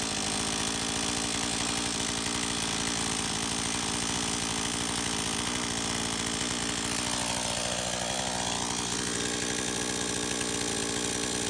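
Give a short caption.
Blue Max 57cc two-stroke chainsaw on its first start: after a pull on the starter cord.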